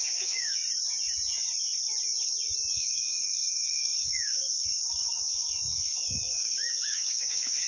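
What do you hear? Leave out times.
Steady high drone of insects.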